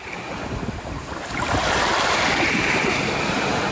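Small waves washing up on a sandy beach, fading in from silence and swelling into a louder wash about two seconds in.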